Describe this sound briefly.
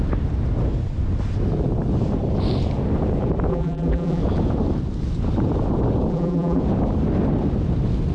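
Wind rushing over a body-worn camera's microphone during a downhill ski run.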